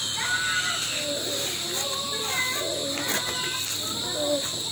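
Night insects chirring steadily in a high, even drone, with a sharp click about three seconds in.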